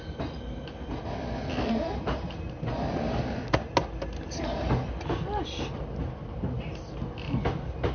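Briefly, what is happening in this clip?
Electric passenger train running, heard from inside a carriage: a steady low rumble with a few sharp clicks.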